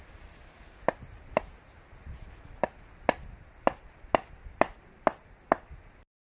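A brick striking the top of a bamboo stake to drive it into the ground: nine sharp knocks, two, then a short pause, then seven more at about two a second.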